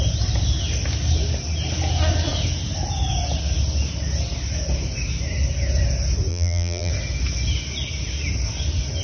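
Steady high-pitched drone of insects, with a few faint short bird calls and a low rumble underneath.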